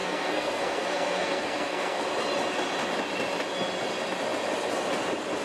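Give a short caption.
Freight train of tank cars rolling past, a loud steady rumble of wheels on rail with clickety-clack over the rail joints.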